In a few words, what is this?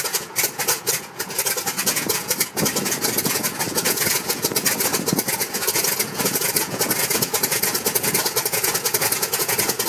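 aircraft engine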